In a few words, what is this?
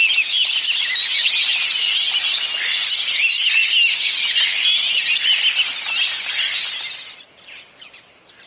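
whistling duck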